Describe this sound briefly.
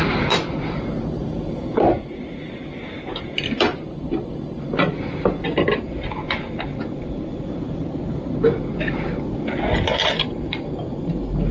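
Kitchen utensils being handled on a countertop.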